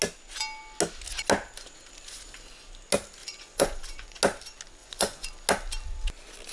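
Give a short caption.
Machete chopping into a tree trunk to cut away its bark.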